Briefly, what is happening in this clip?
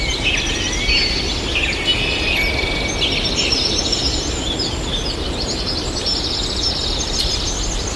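Birds chirping and singing in repeated trilling phrases that come and go in bouts, over a steady low rumble.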